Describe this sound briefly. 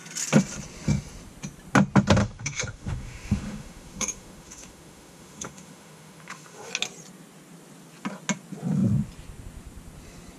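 Hand-disassembly of a carburetor: a screwdriver turning out the top-cover screws, with scattered metal clicks and clinks as the screws, tools and the cover are handled.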